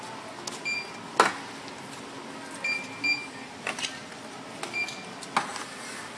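Checkout barcode scanner giving four short high beeps, spaced a second or two apart, over a steady background hum, with three sharp knocks, the loudest about a second in.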